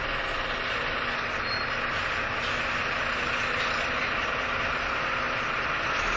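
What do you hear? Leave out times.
Jelcz M121M city bus's diesel engine running steadily, heard from inside the bus.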